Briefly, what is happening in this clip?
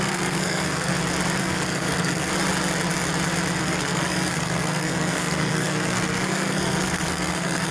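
Blade 350 QX quadcopter's four brushless motors and propellers buzzing steadily, heard through the camera mounted on the airframe, with a rushing hiss underneath.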